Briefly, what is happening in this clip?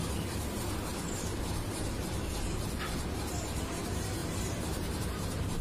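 Red crayon rubbed back and forth on paper over a clipboard while colouring in a drawing, a steady scratching.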